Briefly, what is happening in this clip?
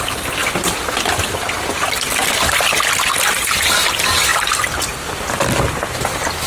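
Water sloshing and splashing in a steel basin as lemongrass stalks are washed by hand, in two longer stretches, with a few sharp knocks between.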